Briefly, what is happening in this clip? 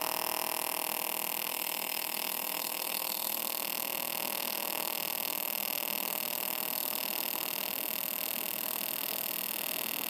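AC TIG welding arc on thin aluminium from an HTP Independence 210 AC/DC, running a square wave at 40 Hz with 75% electrode-negative balance.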